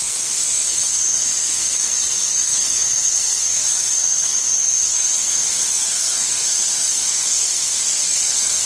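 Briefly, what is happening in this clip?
Shay geared steam locomotives venting steam with a loud, steady hiss.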